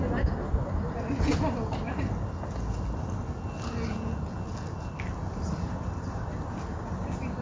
Soundscapes > Urban
Parking lot sounds 2
audio recording made with a phone from an open window above a small Rema parking lot. Capturing an array of sounds that can be heard there on a daily basis.